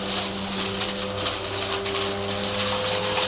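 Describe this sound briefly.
Vax Zoom Pet U87-ZM-P upright vacuum cleaner's 1800 W motor running steadily with a thin high whine as it is pushed back and forth over carpet.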